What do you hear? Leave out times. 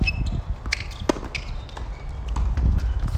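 Tennis ball struck by rackets and bouncing on a hard court during a rally.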